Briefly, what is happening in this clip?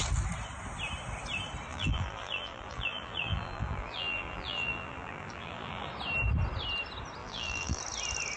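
Runs of short, rapid chirping calls from a small animal, repeated in quick series, over faint outdoor background noise.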